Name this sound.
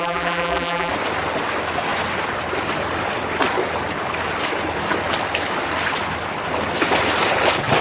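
ocean waves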